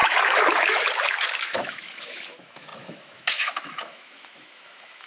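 Canoe coming in to a rocky shore: about two seconds of water rushing and hull scraping, then a low knock. A single sharp clack follows about three and a half seconds in, and then it goes quiet.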